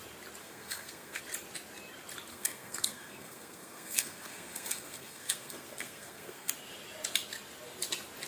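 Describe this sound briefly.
Close-up chewing of soft mango pieces: wet mouth clicks and small smacks, scattered irregularly throughout.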